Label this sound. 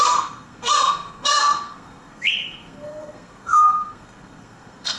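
parrot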